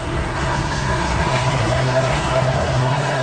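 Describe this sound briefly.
A large vehicle engine running close by.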